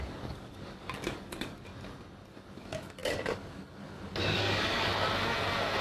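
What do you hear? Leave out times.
A few clicks and knocks as the blade lid is screwed onto a plastic personal-blender cup and the cup is set on its base.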